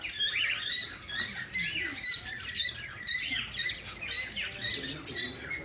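Many caged small parrots, budgerigars and cockatiels, chirping and chattering together in a continuous overlapping din of short high chirps and squawks.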